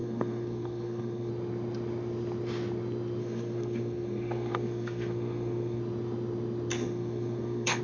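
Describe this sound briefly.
A steady low hum runs throughout, with scattered faint clicks and smacks of a toddler eating noodles with her fingers.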